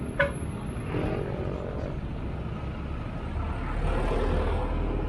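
Street traffic at a busy intersection: motorcycle and car engines running and passing. A heavier vehicle's deep engine rumble grows louder about three and a half seconds in.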